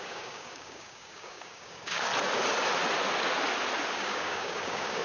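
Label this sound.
sea waves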